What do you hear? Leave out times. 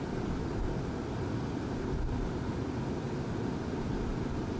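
Steady rushing of river water.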